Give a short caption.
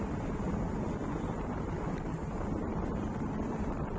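Steady wind rushing over the microphone of a moving motorcycle, mixed with road and traffic noise.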